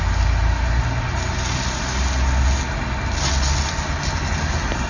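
Yakitori skewers sizzling over a commercial gas grill, with a steady low rumble underneath; the sizzle swells twice in the middle.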